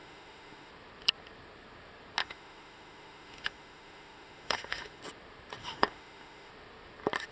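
Short sharp clicks and taps from a Cane Corso rolling and pawing over a small fish on a dock: single clicks a second or so apart, then a quick cluster in the middle and another near the end, over a steady hiss.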